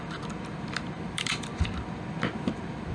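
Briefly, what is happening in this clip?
Small crackling clicks of clear adhesive tape being pulled off a roll and torn into pieces, in scattered handfuls.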